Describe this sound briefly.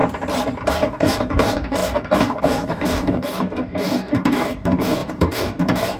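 Hand socket ratchet on an extension clicking in quick repeated strokes, backing out a rear fender bolt on a motorcycle.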